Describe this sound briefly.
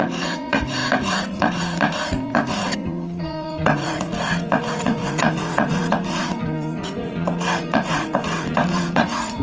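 Cleaver-style knife knocking on a wooden cutting board as Vienna sausages are sliced thin, in three quick runs of strokes.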